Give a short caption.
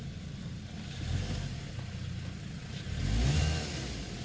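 Mazda6 sedan's engine revving in about eight short bursts, each rising and falling in pitch, with a steady idle between them, as the car tries to drive out of deep snow.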